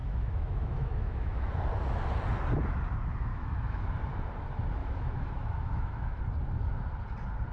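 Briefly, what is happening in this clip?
Wind buffeting the microphone while riding a bicycle through city streets, over steady road noise.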